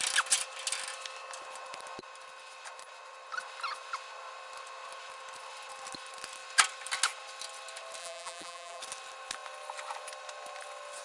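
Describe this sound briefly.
Light metallic clicks and clinks of bolts, washers and small steel parts being handled at a VW swing-axle tube.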